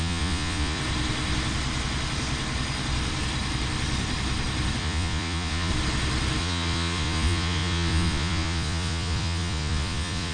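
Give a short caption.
Volvo B10BLE bus's rear-mounted diesel engine pulling away.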